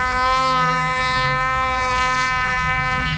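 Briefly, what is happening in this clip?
Snowmobile engine idling with a steady, even engine note that holds one pitch throughout.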